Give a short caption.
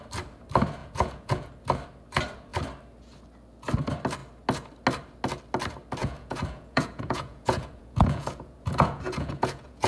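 Kitchen knife chopping green bell pepper on a wooden cutting board.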